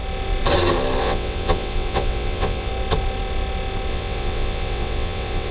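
A steady electrical hum with a brief noisy rustle about half a second in, then four sharp clicks about half a second apart, as of a computer mouse being clicked.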